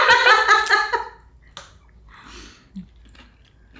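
Soft eating sounds at a table: quiet chewing with a few faint clicks and a short slurp-like noise, after a voice in the first second.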